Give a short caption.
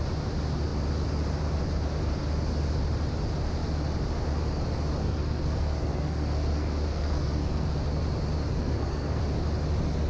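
Piper J-3 Cub's engine and propeller droning steadily in flight, heard under a heavy rush of wind over a wing-strut-mounted microphone. The low engine note eases somewhat late on.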